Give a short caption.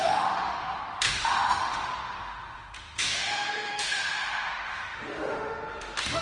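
Kendo sparring: about ten sharp cracks and thuds of bamboo shinai striking armour and bare feet stamping on the floor, several joined by long held kiai shouts. Everything rings with a long echo from the big hall.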